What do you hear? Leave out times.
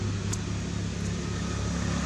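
A motor vehicle passing nearby.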